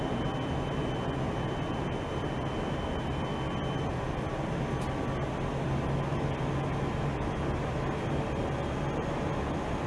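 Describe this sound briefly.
Running noise of a JR Central Tokaido Main Line electric train heard from inside the passenger car: a steady rumble of wheels on rail with a low hum.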